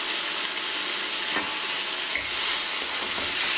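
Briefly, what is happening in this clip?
Curry-seasoned goat meat and onions sizzling steadily in a hot wok.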